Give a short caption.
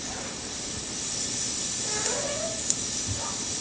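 Seeds sizzling and spluttering in hot fat in a stainless steel pressure cooker: a faint, high hiss that grows steadily louder.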